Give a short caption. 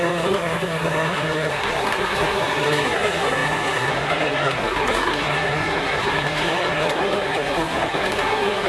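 Scania K280UB city bus under way, heard from inside the cabin: its rear-mounted Scania DC9 9.3-litre five-cylinder turbo diesel and driveline run steadily, with a whining note that rises slowly and drops away several times.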